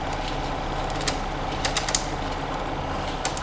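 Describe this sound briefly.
Steady low mechanical hum with scattered light clicks and ticks.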